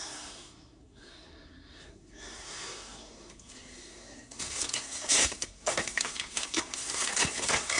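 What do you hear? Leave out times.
Metal measuring cup and mixing bowl clinking and scraping as dry ingredients are measured out at a kitchen counter. There are many short clicks and stretches of hissing rustle.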